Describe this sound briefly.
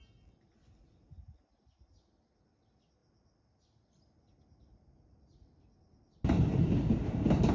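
A commuter train passing right beside the track.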